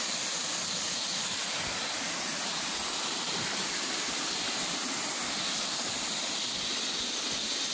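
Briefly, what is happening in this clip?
Small waterfall splashing steadily over rocks, a continuous rushing of water.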